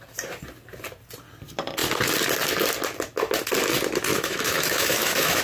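A few faint clicks, then from about two seconds in, dense crinkling of a thin vacuum-sealed plastic bag being pulled and torn open.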